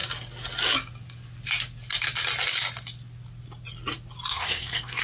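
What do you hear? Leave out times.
A person chewing and crunching a crisp seaweed roll snack, in irregular bursts with pauses between bites.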